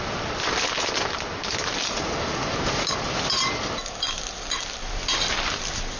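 Strips of butter-grilled squid sizzling in a small cast-iron skillet while a utensil stirs and turns them, clinking and scraping against the pan several times.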